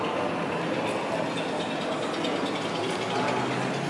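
Steady background din of a large indoor exhibition hall, with no single distinct event.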